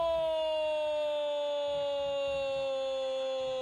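A male football commentator's single long held cry of 'goal', pitch sliding slowly down over nearly four seconds, cut off suddenly just before the end.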